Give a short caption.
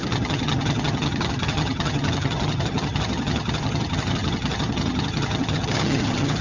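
Harley-Davidson Forty-Eight's air-cooled 1200 cc V-twin idling through newly fitted Vance & Hines Short Shots exhaust: loud, with a deep, pulsing low tone.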